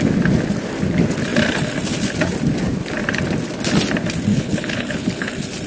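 Mountain bike riding fast down a dirt singletrack: a steady rush of tyre and wind noise on the microphone, with scattered knocks and clicks from the bike over the bumps.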